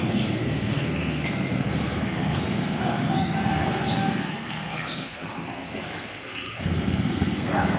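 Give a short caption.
Steady high drone of insects in the forest.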